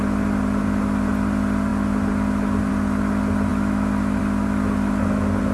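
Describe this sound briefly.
A steady motor hum with a whir, unchanging in level throughout.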